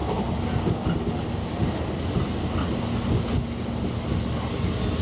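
Meitetsu Nagoya Main Line electric train running at speed, heard from inside the passenger car: a steady rumble of wheels on track with a low steady hum.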